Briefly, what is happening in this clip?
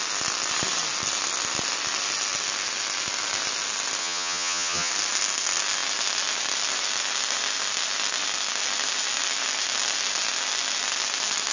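Homemade spark-gap Tesla coil running, its electric arcs crackling and buzzing continuously.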